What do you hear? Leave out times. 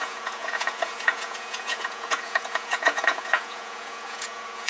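Metal parts of a vintage Stanley No. 3 bench plane and screwdrivers clinking and clacking on a wooden workbench while the plane is taken apart.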